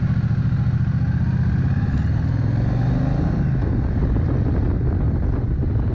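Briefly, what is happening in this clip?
Triumph Bonneville Street Twin's 900 cc parallel-twin engine running as the motorcycle is ridden, its pitch rising and falling with throttle and gear changes, under a steady low rumble.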